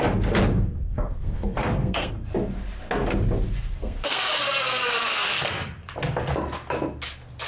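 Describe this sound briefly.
Cedar boards knocking and rubbing as they are handled and fitted.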